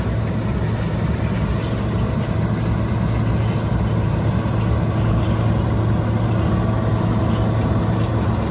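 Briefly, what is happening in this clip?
Case IH 2388 Axial-Flow combine harvester running steadily while harvesting barley: its six-cylinder turbocharged Cummins diesel and threshing machinery give a constant low hum with a few steady higher tones.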